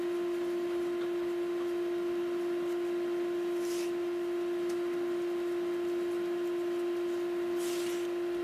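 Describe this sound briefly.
A steady hum holding one pitch.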